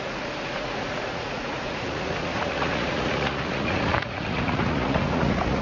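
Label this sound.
stream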